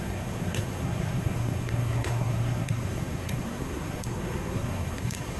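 Lock pick clicking against the pins inside a 2-inch brass U-Haul padlock under tension, a few faint sharp clicks scattered about one a second, the loudest a little over two seconds in, over a faint low hum.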